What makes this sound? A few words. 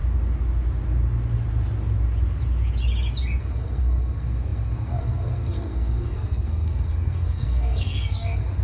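bird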